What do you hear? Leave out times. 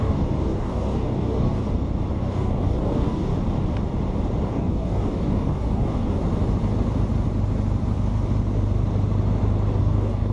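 Wind buffeting the camera's microphone while riding a BMW R1200 GS Adventure, its boxer-twin engine running steadily underneath.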